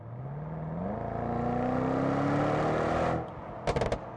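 Twin-turbo V8 of a Mercedes-AMG GLE63S with an Akrapovič Evolution Line titanium exhaust, accelerating hard, its note climbing steadily in pitch and loudness. About three and a half seconds in the sound cuts off suddenly. A quick burst of sharp cracks from the exhaust follows.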